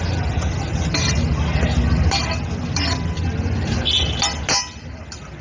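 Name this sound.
spatula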